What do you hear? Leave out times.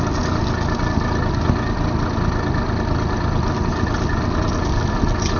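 Honda 30 hp four-stroke outboard motor running steadily.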